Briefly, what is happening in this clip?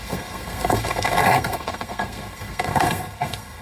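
Plastic wiring connector being worked off a 1987–93 Mustang headlight switch by hand: quiet plastic rubbing and rattling.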